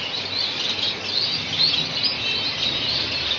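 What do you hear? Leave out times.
A flock of some fifty pairs of white Bengalese finches (society finches) chirping together in a dense, continuous chatter of short, high calls.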